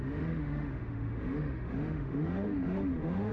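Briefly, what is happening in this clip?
Ski-Doo 850 snowmobile's two-stroke engine under the rider, revving up and down over and over as the throttle is worked through deep powder.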